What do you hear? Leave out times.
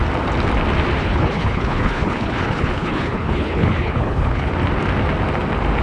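Calm, steady rain, an even hiss of falling rain with faint scattered drop ticks.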